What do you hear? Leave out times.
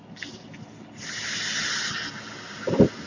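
A draw on a sub-ohm dripping atomizer fired by a mechanical mod.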